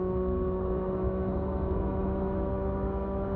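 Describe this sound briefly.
Triumph Street Triple S inline three-cylinder engine through an SC Project SC1-R slip-on exhaust with its dB-killer fitted, heard on the move.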